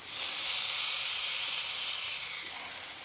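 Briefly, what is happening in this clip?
Ground-beef smash burgers sizzling on a hot soapstone griddle as they are pressed flat with a steel spatula. The high hiss of the sizzle rises and falls in waves.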